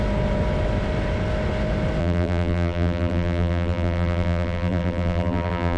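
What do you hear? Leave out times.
Outboard motor pushing the boat at speed, with water rushing along the hull.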